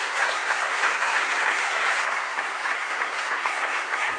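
A large audience applauding steadily: a dense patter of many hands clapping.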